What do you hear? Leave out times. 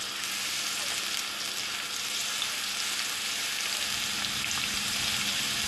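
Grated garlic frying in hot oil in a nonstick wok, a steady crackling sizzle that slowly grows louder.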